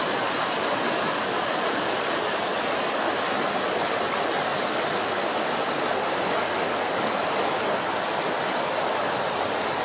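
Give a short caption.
Shallow, clear Frio River water running over limestone ledges and stones in small riffles: a steady, even rush of moving water that does not let up.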